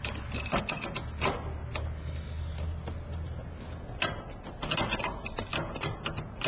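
Ratchet wrench clicking in quick runs as it turns the brass stem of an air-conditioner service valve, opening the valve. Two spells of rapid clicks, about half a second in and again past the middle, with one sharper single click between them.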